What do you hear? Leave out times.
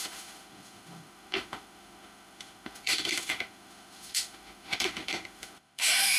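A fine-toothed hand saw cutting plywood in rhythmic back-and-forth strokes.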